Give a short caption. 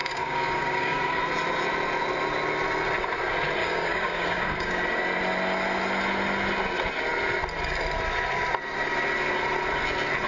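Locost race car's engine running hard under load, heard from the open cockpit: its note climbs steadily, broken by a few brief dips as the gears change, over steady wind and road noise.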